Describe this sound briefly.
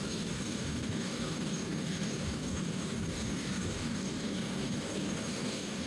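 Helicopter turboshaft engine running on the ground: a steady rushing noise with a constant high-pitched turbine whine.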